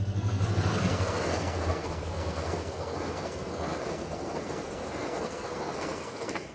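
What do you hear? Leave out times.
Diesel-electric locomotive passing.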